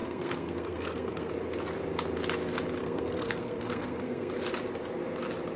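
Plastic 3x3 Rubik's Cube with its layers being turned quickly by hand: a run of irregular clicks and clacks as the moves that swap two yellow corners are made, over a steady low background hum.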